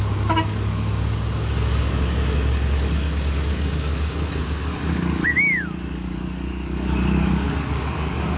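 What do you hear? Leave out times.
Truck engines running steadily.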